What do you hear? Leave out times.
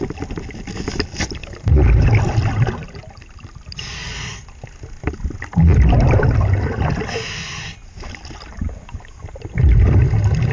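A diver breathing underwater through a regulator.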